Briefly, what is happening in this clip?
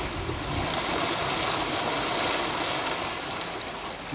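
Steady rush of water from the pond's waterfalls.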